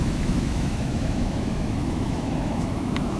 Sound effects > Natural elements and explosions
CapeCoast Ghana Waves1 NK
The immense, powerful sound of strong, crashing waves on Ghana's Cape Coast, where the Gulf Of Guinea - the northernmost part of the tropical Atlantic Ocean - meets the land. Can be used to perhaps reflect a storm at sea, or the sound of the deep ocean. Recorded on a Tascam DR-05X. 16-bit PCM.
Africa, Atlantic, Beach, Current, Field-recording, Ghana, Gulf, Natural, Nature, Ocean, Power, Sea, Storm, Water, Waves, West-Africa, Wind